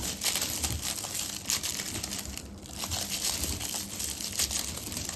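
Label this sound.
plastic tape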